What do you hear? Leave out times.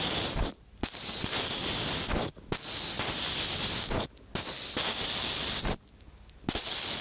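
Kinetic sand pressed and packed around small microphones buried in it, heard right at the microphones as dense crackling and crunching.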